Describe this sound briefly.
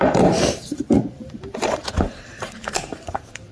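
Scattered rustles and sharp clicks of things being handled close to the microphone.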